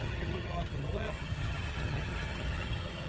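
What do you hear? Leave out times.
Multirotor drone flying overhead, its propellers giving a steady buzz of several stacked tones that drift slightly in pitch.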